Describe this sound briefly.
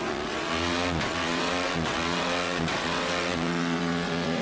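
Ducati Panigale V4's 90-degree V4 engine breathing through an Austin Racing exhaust, run on a dyno: the revs repeatedly climb, hold briefly and drop.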